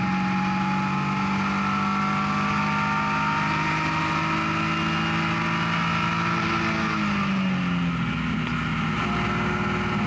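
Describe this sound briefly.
BMW E36 M3 race car's straight-six engine heard from inside the cabin at racing speed.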